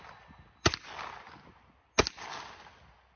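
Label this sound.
rifle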